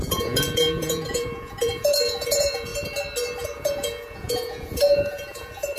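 Cowbells on grazing cattle clanking irregularly, several bells of different pitch ringing over one another.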